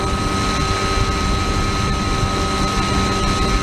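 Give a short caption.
An FPV model aircraft's electric motor and propeller whining steadily over rushing wind, heard through its onboard camera microphone.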